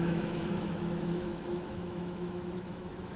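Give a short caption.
Road traffic passing on a highway.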